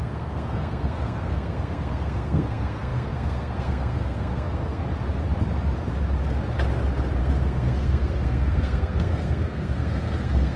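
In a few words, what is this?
boat engine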